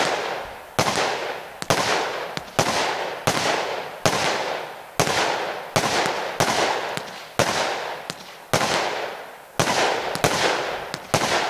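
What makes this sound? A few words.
fireworks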